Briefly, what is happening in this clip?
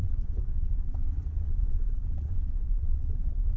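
Off-road 4x4 driving up a gravel trail.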